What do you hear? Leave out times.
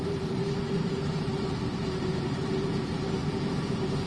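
Claas Jaguar 990 Terra Trac forage harvester chopping maize: a steady whine over the deep drone of engines, mixed with a tractor pulling a silage trailer alongside. It grows gradually louder as the machines approach.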